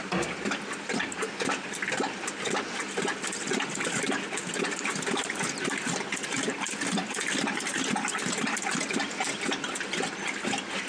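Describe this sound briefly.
Asiatic lions lapping water from a stone tank.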